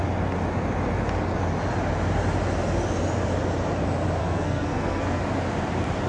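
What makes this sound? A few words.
engine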